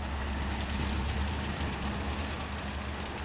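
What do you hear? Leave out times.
G-scale model freight train rolling along garden railway track: the locomotives' motors and the cars' wheels on the rails make a steady running noise.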